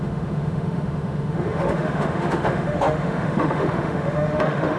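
Tow truck's engine running steadily, with a wavering whine above it and several sharp knocks while a wrecked car is handled at the tilted flatbed.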